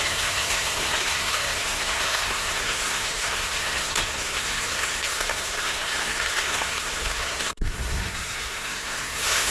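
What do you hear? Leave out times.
Water spinach sizzling in hot oil in a wok as it is stir-fried, with occasional taps of the metal wok spatula.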